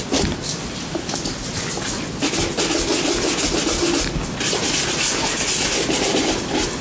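A horsehair brush stroked quickly back and forth over a leather boot's surface to brush off dust. The strokes are sparse at first and become a quick, continuous run about two seconds in.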